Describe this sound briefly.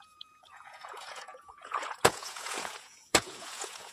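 A shovel working wet mud beside a flooded irrigation bed: scraping and wet slaps with water sloshing, broken by about five sharp knocks of the blade. The mud is being shifted to turn the irrigation water.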